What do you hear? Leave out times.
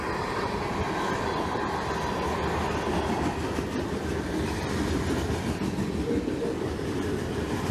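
Freight cars of a passing CSX train (tank cars, boxcars and hoppers) rolling by at close range: a loud, steady rumble of steel wheels on the rails.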